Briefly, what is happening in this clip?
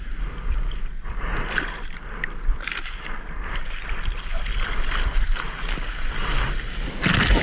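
Seawater sloshing and gurgling around a mouth-mounted action camera at the waterline in shorebreak whitewater.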